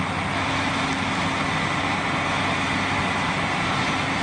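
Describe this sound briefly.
Claas Lexion 750 combine harvester running steadily under load while threshing maize with an eight-row corn header: a constant machine drone of engine and threshing gear with a faint high whine.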